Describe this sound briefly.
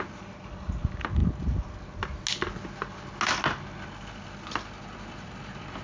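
Scattered clicks and knocks of hand-held cordless tools being handled and set down on a hard surface.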